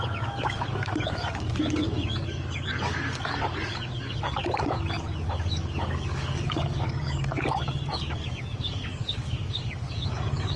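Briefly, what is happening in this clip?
Ducklings peeping nonstop in quick, high-pitched chirps, with a few louder calls now and then, over a low steady hum.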